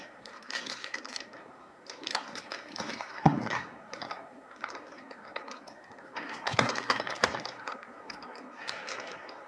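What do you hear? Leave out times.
Plastic and foil candy wrappers crinkling as they are handled and turned over: chocolate cone wrappers, a wafer stick and a wafer bar. The crackles come in irregular bunches.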